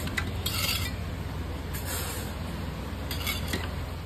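A long metal knife and a steel skewer scrape and clink against a steel pot of cooked meat, in several short strokes, over a steady low hum.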